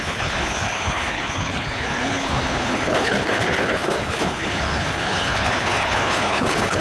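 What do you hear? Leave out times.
Electric radio-controlled model trucks racing on an asphalt track.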